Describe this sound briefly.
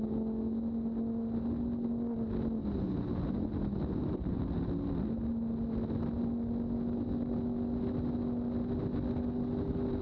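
Mercury 300R V8 outboard running hard, pushing a speedboat at high speed: a steady engine note over a constant rush of noise.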